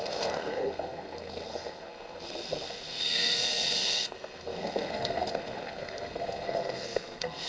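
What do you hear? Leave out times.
A scuba diver's regulator heard underwater.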